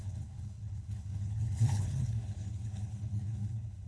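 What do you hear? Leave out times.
Jeep Grand Cherokee 5.9 V8 on its stock exhaust, idling and revved in short blips that rise and fall back to idle.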